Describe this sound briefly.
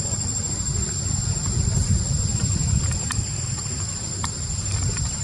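Steady high-pitched shrilling of insects over a constant low rumble.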